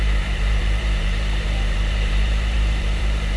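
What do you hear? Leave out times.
Hot air rework station blowing steadily onto a board connector to melt its solder for removal, with a low steady hum beneath.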